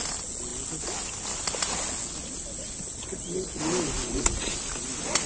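Steady high-pitched insect shrilling, with faint distant voices and a few light clicks.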